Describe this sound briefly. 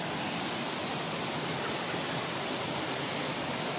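Mountain stream rushing over boulders and small rapids: a steady, even noise of running water.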